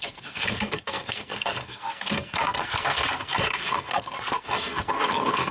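Plastic gauge-cluster bezel of a Pontiac Grand Am being wiggled and worked loose from the dashboard: a continuous, irregular run of plastic scraping, rubbing and clicks.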